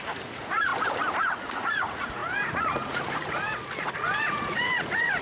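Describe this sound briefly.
A flock of gulls calling with short, arched squealing cries over the steady rush of a shallow river.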